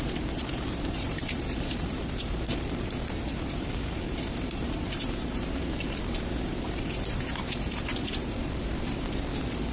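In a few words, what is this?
background rumble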